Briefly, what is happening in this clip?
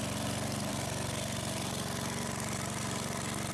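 Tecumseh single-cylinder engine on a log splitter running steadily, back in running order after more than 12 years unused, with its carburetor cleaned.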